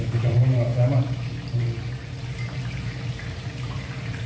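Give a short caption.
Chicken pieces frying in hot oil in a pan: a steady sizzling hiss over a low hum.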